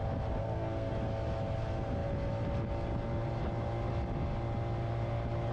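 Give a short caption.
Italika D125 mini scooter's 125cc engine running steadily under way.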